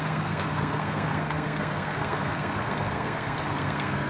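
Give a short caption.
Foil-wrapped tilapia cooking over a lit gas stove burner: a steady hiss of flame and sizzling.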